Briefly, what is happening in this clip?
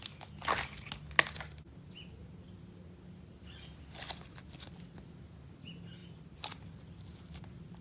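Clear slime packed with fishbowl beads being stretched and squeezed by hand, giving scattered crunching crackles and pops at irregular intervals.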